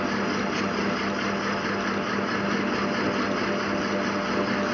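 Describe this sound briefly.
Steady, unchanging background noise, a low even hiss and rumble with no distinct events.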